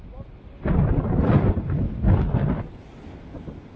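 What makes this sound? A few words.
wind and surf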